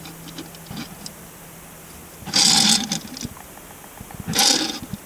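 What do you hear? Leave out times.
Handling noise from a diecast stock car being turned and moved by hand on a wooden tabletop.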